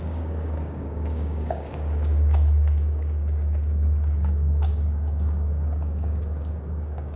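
A loud, steady low rumble that grows louder about one and a half seconds in, with a few faint clicks over it.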